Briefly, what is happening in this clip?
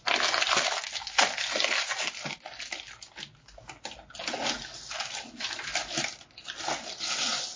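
Cooking at a gas stove: food tipped from a jar into a steaming pot.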